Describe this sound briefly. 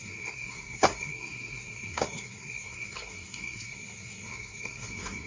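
Steady, high-pitched chirring of crickets, with scattered clicks and taps of chopsticks against a stainless steel bowl as sticky sago paste is twirled into kapurung balls.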